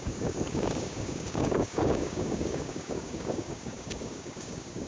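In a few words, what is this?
wind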